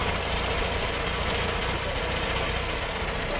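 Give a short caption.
Engine of an early brass-radiator FIAT truck, just started with the front hand crank, running steadily at idle.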